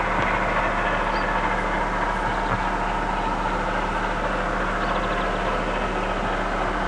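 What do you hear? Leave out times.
Steam locomotive J1211 accelerating with its train, heard from a distance as a steady rushing sound without distinct exhaust beats.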